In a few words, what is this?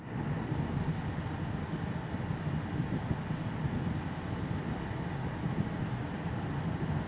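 car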